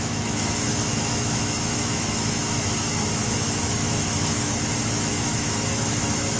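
A steady, even machine hum with a faint high hiss above it, holding at one level throughout.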